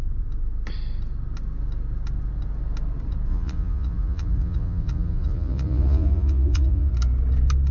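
Car interior noise while driving: a steady low engine and road rumble that grows louder about four and a half to five and a half seconds in as the car picks up speed, with light ticking over it.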